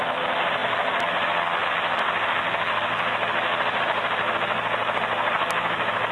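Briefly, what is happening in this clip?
Helicopter running on the ground with its rotor turning, a loud steady drone with low engine tones, warming up before takeoff.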